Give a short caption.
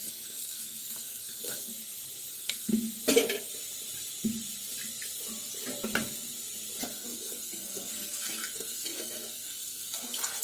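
Gas stove burner hissing steadily under an iron tawa.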